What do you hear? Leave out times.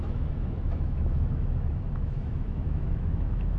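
Cabin noise inside a passenger van on the move: a steady engine and tyre rumble with light rattles.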